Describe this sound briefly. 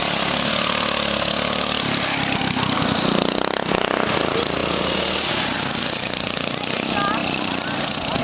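Go-kart's small petrol engine running at speed around a dirt track.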